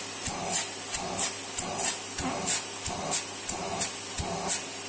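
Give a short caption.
Canister vacuum cleaner running with its wand nozzle worked against a bare hand, giving about a dozen sharp, irregular clicks and pops over the steady motor hum.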